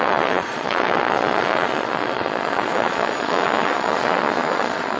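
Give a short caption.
The small gas-turbine engine of a radio-controlled F-16 model jet running steadily on the ground. It makes a loud, even rush with a faint high whine.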